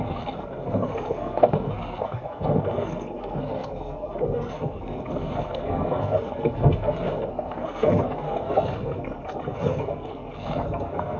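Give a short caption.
Sea water rushing and splashing around a fishing ski's hull and double-bladed paddle as it is paddled at speed in open-sea chop. It is a steady wash with uneven surges as strokes and waves hit.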